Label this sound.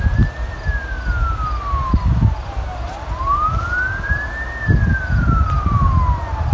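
siren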